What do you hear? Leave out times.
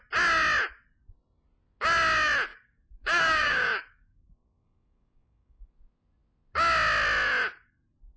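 Hand-blown crow call sounding a series of loud, harsh imitation crow caws in groups of two or three, each caw falling slightly in pitch, with two quick runs of short, clipped caws.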